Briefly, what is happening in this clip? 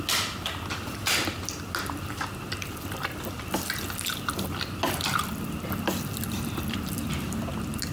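Close-miked mouth sounds of eating noodles and soft stewed pork: chewing with frequent wet clicks and lip smacks.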